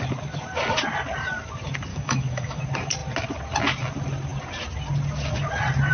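Chickens clucking, over scattered clicks and a low, on-and-off whirr from a hand-cranked coil winder turning a transformer bobbin.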